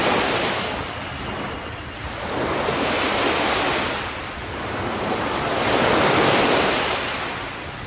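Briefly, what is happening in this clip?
Sea waves washing onto the shore.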